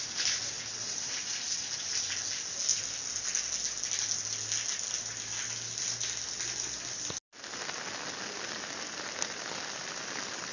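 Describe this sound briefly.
Steady monsoon rain falling, a constant hiss of rainfall with scattered drops.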